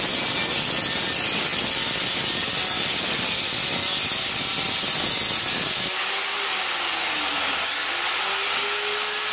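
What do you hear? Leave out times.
Handheld electric tile cutter running at full speed, its blade grinding a series of fine slits into a tile strip.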